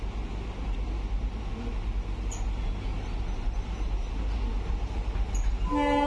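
WDP4B diesel locomotive approaching, a low rumble that slowly grows louder, then about five and a half seconds in its air horn sounds a long chord of several tones that carries on to the end.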